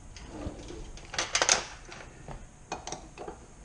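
A few light clinks and knocks of bottles and containers being handled on a kitchen counter, the sharpest cluster about one and a half seconds in.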